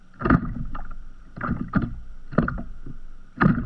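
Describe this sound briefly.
Sea water lapping against the hull of a kayak drifting at rest.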